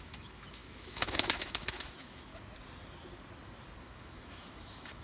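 Pigeons cooing in a loft, with a rapid clatter of clicks lasting under a second about half a second in. A harsh, high bird call starts right at the end.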